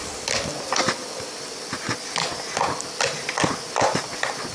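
Cookie dough slime being pressed and poked with the fingertips, giving sharp, irregular clicks, about two or three a second: really clicky.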